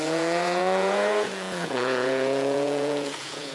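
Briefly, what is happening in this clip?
Citroën Saxo race car's engine revving hard in a slalom run. It climbs in pitch again and again, broken by sudden drops as the driver shifts or lifts between the cone chicanes, and is loudest as the car passes close.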